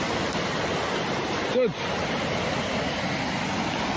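Sea surf breaking and washing up a shallow sandy beach: a steady, even rush of noise.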